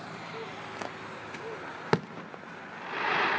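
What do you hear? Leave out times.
Aerial fireworks bursting.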